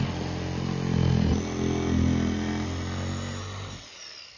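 Black & Decker jigsaw running as it cuts a curved line through plywood, its motor pitch shifting slightly under load. The saw stops about four seconds in and winds down.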